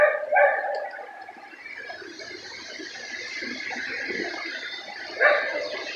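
A dog barking: two barks close together near the start and a third near the end. A steady hiss sets in about one and a half seconds in.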